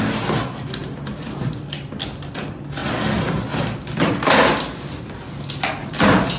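Cardboard boxes being handled inside a large shipping carton: rustling and scraping, with two loud thumps about four and five and a half seconds in.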